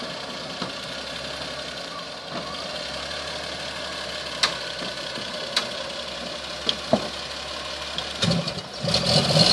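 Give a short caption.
Jeep rock crawler's engine idling quietly under a few sharp clicks.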